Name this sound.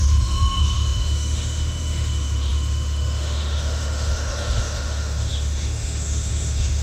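tuning fork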